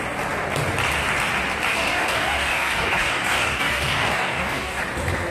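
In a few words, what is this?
applause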